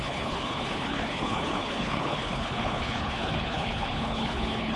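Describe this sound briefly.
Airbus A350 with Rolls-Royce Trent XWB turbofans running as the jet rolls along the runway.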